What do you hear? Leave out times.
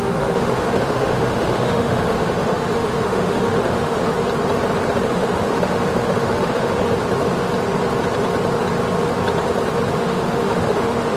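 Five-blade ceiling fan running: a steady hum over an even hiss of moving air.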